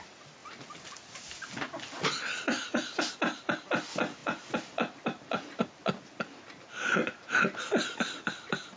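Akita puppies about twelve days old crying in a rapid run of short squeaky yelps, about four a second, starting about two seconds in, with a second burst near the end.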